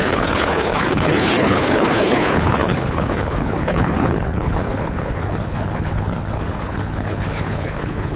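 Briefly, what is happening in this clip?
Archival 1944 street-fighting recording.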